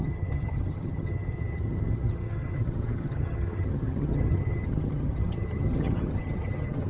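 Car driving along a road, its engine and tyre rumble heard from inside the cabin, with an in-car warning chime beeping steadily about once a second.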